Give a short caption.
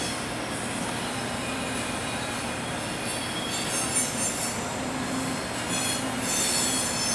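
CSX coal train's hopper cars rolling past in a steady rumble, with wheels squealing on and off in high thin tones several times.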